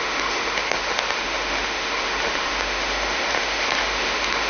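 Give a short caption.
Steady rain falling and pattering on hard surfaces.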